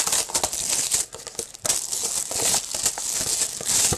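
Clear plastic wrapping crinkling and tearing as it is pulled off a box of trading cards: a dense, continuous rustle with many small crackles, stopping near the end.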